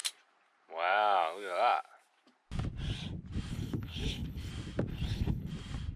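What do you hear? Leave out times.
Hand pump inflating an inflatable stand-up paddle board.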